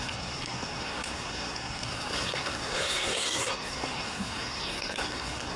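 Mouth sounds of someone eating a soft, juicy fruit: a sharp click about a second in, a noisy slurp around the middle, and a couple of clicks near the end, over a steady high-pitched hum.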